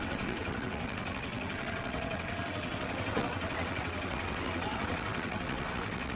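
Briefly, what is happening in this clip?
Busy bus-station din: a crowd of voices over steady engine noise from the buses.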